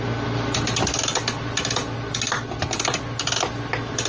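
Ratchet pawl of a homemade clock mainspring winder clicking in several short rapid bursts as the crank is turned, winding the mainspring tighter so the retaining clamp can be taken off.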